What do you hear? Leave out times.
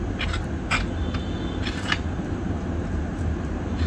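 Fingers working dough in a small metal bowl: irregular faint clicks and scrapes as fingertips and nails hit the bowl's side, some with a brief metallic ring.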